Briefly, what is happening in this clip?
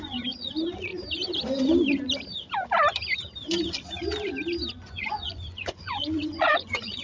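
Young francolin chicks keep up a steady stream of short, high peeping chirps while they feed.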